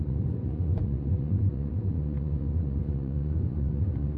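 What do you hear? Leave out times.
Steady cabin noise inside an Airbus A320 airliner descending on approach to land: a loud, even, low roar of engines and airflow with a faint steady hum running through it.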